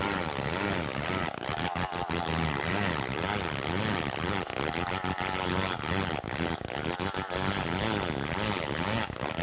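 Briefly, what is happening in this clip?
Two-stroke chainsaw running at high revs while ripping a felled madang log lengthwise into beams. The engine pitch wavers slightly as the bar cuts, without a break.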